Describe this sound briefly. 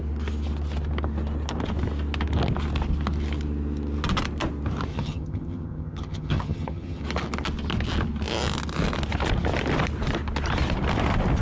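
Utility knife slicing and scraping through greenhouse plastic film along the metal channel, with crackling of the film as it is handled, to cut out the fan's vent opening.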